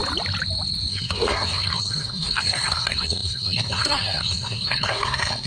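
Shallow tidal water trickling and gurgling over a flooded marsh path, many short bubbling notes one after another, over a steady high-pitched whine.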